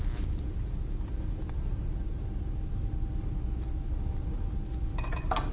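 Steady low background rumble, with a few light metal clicks and clinks near the end as a steel square is set against the grinder's chuck and bearing edge.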